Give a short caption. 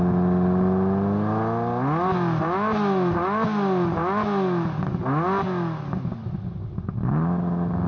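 Maserati MC12 Stradale's V12 revved repeatedly in rising and falling blips.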